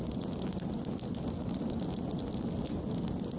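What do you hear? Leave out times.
Wood campfire burning.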